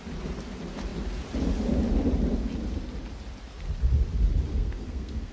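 A deep, loud rumble that starts suddenly and swells twice, once around the middle and again near the end.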